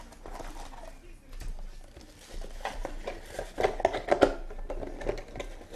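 Cardboard trading-card boxes being picked up, shuffled and set down by hand: a run of light knocks and clatters with some rustling of packaging, busiest about four seconds in.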